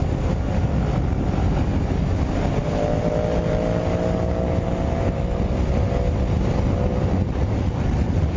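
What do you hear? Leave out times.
Yamaha MT-07's parallel-twin engine running steadily in sixth gear at highway speed, around 130 km/h, under heavy wind rush on the microphone. The engine note wavers slightly.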